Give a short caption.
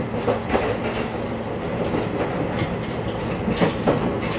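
Running noise inside a JR 185 series electric train, heard from the vestibule of motor car MoHa 184-208: a steady rumble and hum of the motors and wheels, with the clack of rail joints.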